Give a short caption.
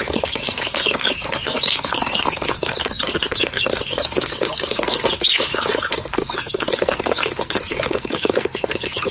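Young chickens peeping with many short, high, falling chirps while they peck grain from a plate, with quick tapping of beaks throughout.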